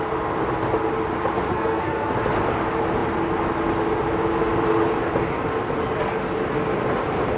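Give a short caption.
Cabin running sound of an Odakyu 1000 series commuter train in a subway tunnel.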